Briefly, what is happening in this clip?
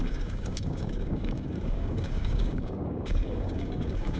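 Mountain bike ridden fast down a dirt forest trail: tyres rolling over dirt and leaves and the bike rattling and knocking over bumps, with wind buffeting the camera's microphone.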